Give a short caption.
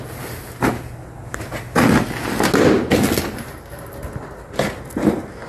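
Irregular footsteps, about seven short thuds and scuffs with pauses between them.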